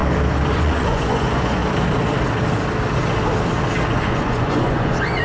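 Piston-engine propeller aircraft droning overhead. The deeper engine tone fades about a second in, leaving a steady rushing sound. A bird calls briefly near the end.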